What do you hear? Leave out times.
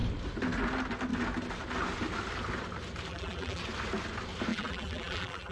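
Freshly boiled crawfish poured out of a perforated aluminum boil basket into a cooler.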